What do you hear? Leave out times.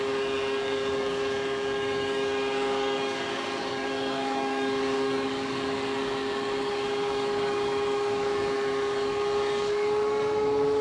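DeWalt benchtop thickness planer running with a steady, loud whine as a hardwood board is fed through it, planing it down toward 40 mm thickness.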